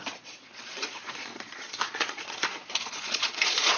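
A cardboard blind box being opened and its foil bag pulled out and crinkled in the hands: scattered crackling and rustling that gets busier near the end.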